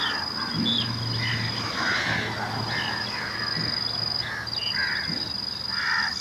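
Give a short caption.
A flock of crows cawing continuously, many short harsh calls overlapping as they gather to feed on scattered bread.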